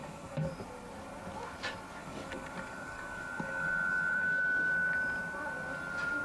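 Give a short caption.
Audio feedback (microfonia) in a camcorder's sound.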